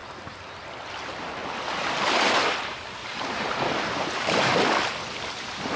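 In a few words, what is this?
ocean waves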